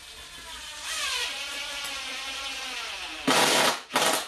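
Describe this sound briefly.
Cordless drill driving a screw into a plywood platform.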